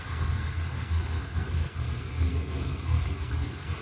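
A low, steady background rumble.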